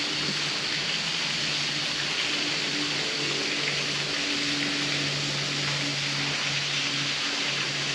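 Steady outdoor background hiss, with a faint low hum that comes and goes.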